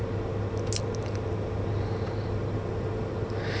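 Steady low hum inside a car cabin, with one faint click about a second in.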